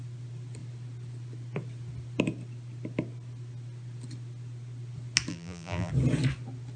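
Small wire cutters snipping quadcopter ESC power wires to length at the distribution board. There are scattered sharp clicks and some rustle of the wires being handled, over a steady low hum.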